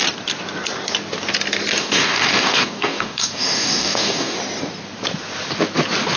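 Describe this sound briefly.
Plastic wrapping on a chocolate box crinkling and crackling as it is handled.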